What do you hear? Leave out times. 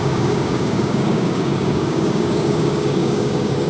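Several John Deere 8R diesel tractors pulling KMC peanut pickers, with a steady drone of engines and picker machinery.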